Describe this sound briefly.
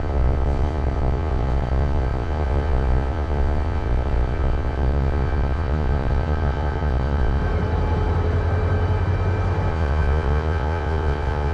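Norfolk Southern diesel locomotives rolling slowly past at close range. The engines' steady drone grows louder as they draw near.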